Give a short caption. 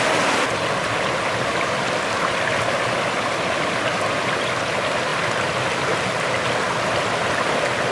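Forest creek rushing and splashing over rocks and small cascades, a steady rush of water.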